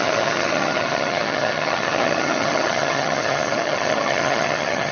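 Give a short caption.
Handheld heat gun running steadily, its fan blowing hot air onto solder-seal heat-shrink connectors to shrink the tubing and melt the solder over the crimped wire splices.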